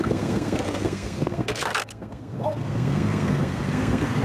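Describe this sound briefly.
Vehicle engine running under a wash of wind and trail noise while driving.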